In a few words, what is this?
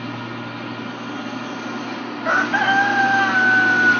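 rooster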